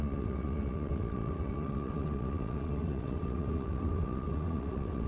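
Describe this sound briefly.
Cabin noise of a Bombardier CRJ-200's rear-mounted General Electric CF34 turbofans on final approach.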